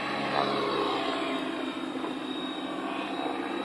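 Align T-Rex 550E electric RC helicopter in flight: a steady high whine from its motor and drivetrain over the whoosh of the rotor blades, the pitch gliding a little as it moves about the sky.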